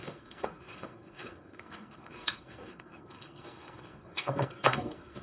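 Dishes and eating utensils clicking and clattering at the table in short, scattered knocks, with a sharper cluster about four and a half seconds in and a louder, deeper thud just before the end.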